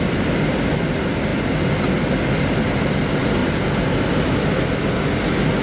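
Steady rumble of a moving vehicle.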